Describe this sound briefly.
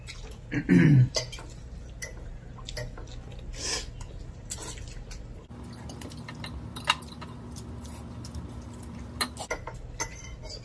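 Two people eating noodles fast with metal forks: scattered clicks and scrapes of forks on plates, with chewing and slurping.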